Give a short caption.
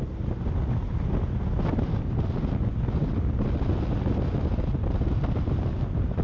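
Jeep driving on a gravel desert track: wind rushing over the microphone along with tyre and road noise.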